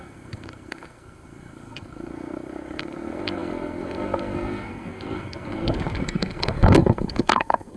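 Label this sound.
motorcycle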